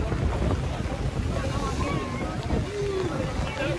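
Storm wind buffeting the microphone as a steady low rumble, over the rush of a wind-whipped, choppy sea around a sailing boat's bow.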